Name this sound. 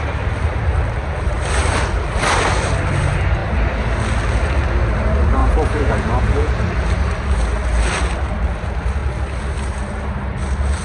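tarp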